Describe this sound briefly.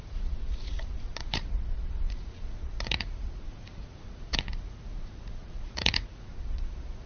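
Fingers tapping and clicking on a hard plastic Dasani water bottle.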